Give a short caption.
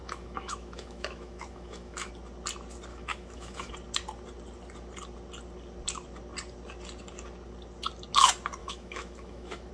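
Close-up chewing and crunching of crispy breaded fried fish, a steady run of small crisp crunches and mouth clicks.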